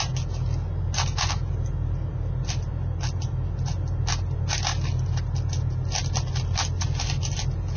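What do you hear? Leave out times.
A 4x4x4 speedcube being turned fast by hand.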